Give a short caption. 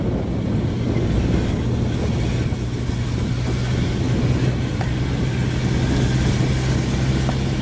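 Car engine running as it drives slowly up a dirt road, heard from inside the vehicle.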